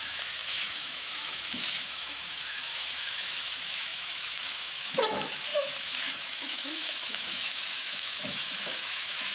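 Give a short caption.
Stir-fry of long beans, egg and noodles sizzling steadily in a wok, with a spatula scraping and turning the food against the pan.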